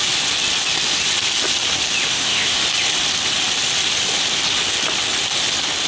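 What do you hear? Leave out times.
Sliced onions and spices frying in hot oil in a kadai: a steady sizzle.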